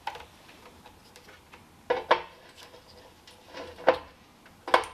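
Hard clinks and knocks of compressor parts being handled and fitted back together by hand, about half a dozen sharp strikes, loudest around two seconds in and again near the end.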